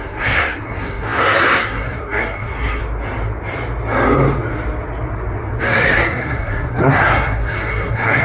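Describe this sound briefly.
A man breathing hard from exertion.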